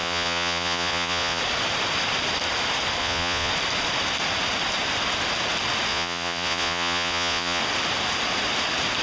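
Heavy rain pouring down on a paved street, a steady even hiss with faint scattered drop ticks.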